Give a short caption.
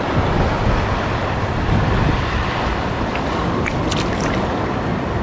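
Wind buffeting the microphone over the steady wash of waves on a rocky shore, with a few faint clicks scattered through.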